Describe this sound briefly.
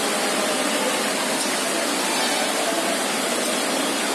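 Steady, loud rushing background noise of a railway station platform.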